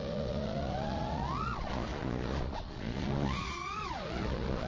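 FPV quadcopter's brushless motors and propellers whining, the pitch swooping up and down with the throttle: a long rise, a brief drop-out, then several quick swoops near the end. A low rumble of wind runs underneath.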